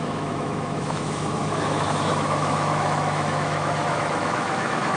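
A 2005 Dodge Ram 2500's 5.9-litre Cummins inline-six turbo-diesel idling steadily just after a cold start, heard from inside the cab, with the heater fan blowing on window defrost.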